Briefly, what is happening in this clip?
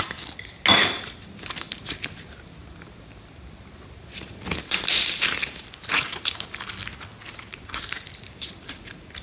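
Gold foil wrapping crinkling and tearing as it is peeled off a ball of slime, in several sharp bursts with quiet gaps between.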